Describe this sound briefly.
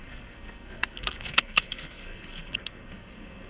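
Mercedes-Benz Citaro C2 Euro 6 city bus with its diesel engine idling at a stop, a steady low rumble.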